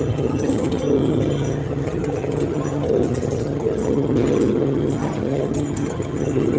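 Domestic pigeons cooing continuously, low warbling coos overlapping one another.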